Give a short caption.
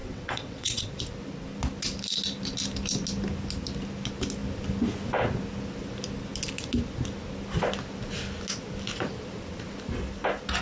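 Small plastic Lego pieces clicking and tapping against a tabletop and each other as they are picked up and pressed together: scattered faint clicks.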